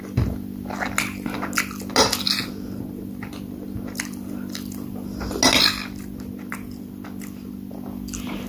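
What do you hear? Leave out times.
Metal spoon clinking and scraping against a plate of jollof rice, with chewing between scoops.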